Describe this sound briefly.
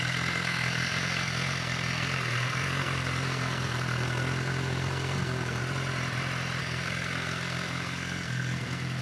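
BMW S1000RR's inline-four engine idling steadily.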